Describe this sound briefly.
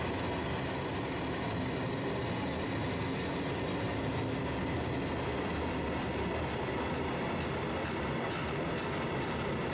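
Loaded flat wagons of a long freight train rolling slowly past close by: a steady rumble and rattle of wheels on the rails, with a faint high squeal of wheels.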